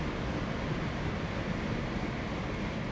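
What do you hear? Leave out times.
Rumbling running noise of a train on the line, with no clear pitch. It swells up, holds steady.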